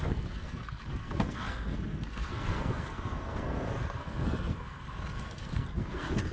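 Wind buffeting the microphone over open sea, with waves washing around a small wooden outrigger boat: a steady, rushing noise.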